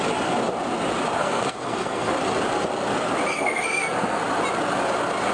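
Maurer Söhne X-Car roller coaster train climbing the vertical lift tower, a loud, steady mechanical running noise. About three seconds in there is a brief wavering, whistle-like tone.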